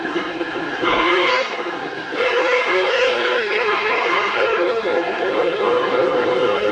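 Steam locomotive's chime whistle blowing several blasts. A short blast ends just after the start, a second comes about half a second in, and a long steady blast of about five seconds lasts until near the end.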